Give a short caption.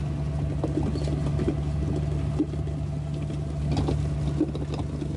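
A fishing boat's engine running steadily in a low, even drone, with scattered short knocks and clatters throughout.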